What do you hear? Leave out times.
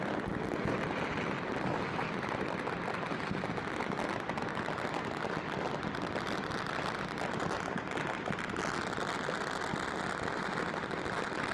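Dense crackling of countless firecrackers and fireworks going off all over a city at once, merging into a steady din in which no single bang stands out.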